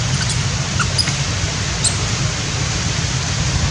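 Steady hiss of outdoor background noise with a low rumble, and a few brief high-pitched squeaks in the first two seconds.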